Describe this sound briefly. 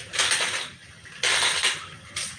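Seasoning shaken from a small container over a cooking pot: a series of short, irregular shakes, each a brief hiss.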